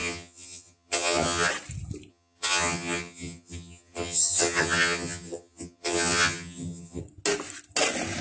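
Plastic rice paddle stirring and scraping a mayonnaise-dressed salad around a speckled nonstick metal pan, in repeated strokes about one a second.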